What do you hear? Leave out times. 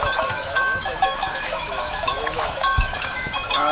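Cattle mooing.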